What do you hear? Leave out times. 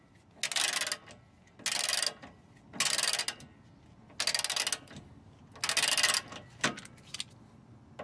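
Socket ratchet undoing a 17 mm shock absorber mounting nut.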